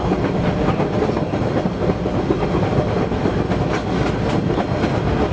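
Boston MBTA Red Line 01400-series subway car running at speed on open track, heard from inside the front cab: a steady rumble of wheels on rails with a few sharp clicks from rail joints.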